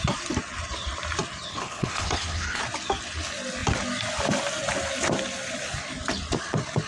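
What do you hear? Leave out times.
Wooden spoon stirring chunks of beef and tomato in a metal cooking pot, knocking and scraping against the pot, over a steady sizzle of the stew frying.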